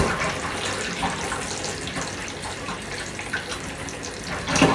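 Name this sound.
aquarium siphon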